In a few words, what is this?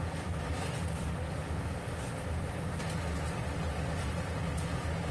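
cooking utensils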